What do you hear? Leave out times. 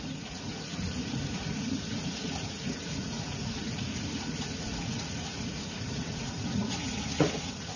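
Kitchen sink faucet running steadily as a coffee maker's removable filter basket is rinsed of hot-cocoa residue.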